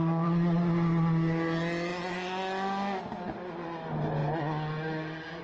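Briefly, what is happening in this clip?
Single-seater race car's engine at high revs accelerating uphill, holding a steady high note that climbs slightly.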